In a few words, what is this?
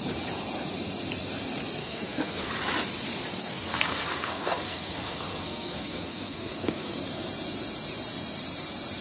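insects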